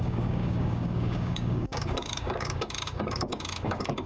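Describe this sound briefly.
A line being hauled in on a sailboat, first with a steady high whirring.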